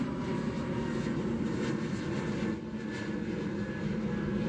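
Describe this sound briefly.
Airbus A320 jet airliners climbing out after takeoff: a LATAM A320-214's CFM56 engines give a steady rumble with a whine that slowly falls in pitch as the aircraft moves away.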